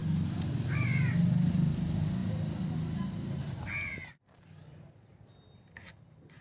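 A crow cawing twice, over a steady low rumble of outdoor background noise that cuts off suddenly near the end; afterwards only a few faint taps.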